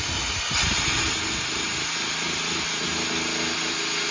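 Cordless drill starting up and running steadily at speed, boring a small pilot hole into a hard old pine 2x4 stud, with a brief surge about a second in.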